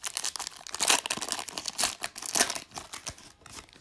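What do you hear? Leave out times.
A foil Panini Prizm trading-card pack being torn open and its wrapper crinkled by hand.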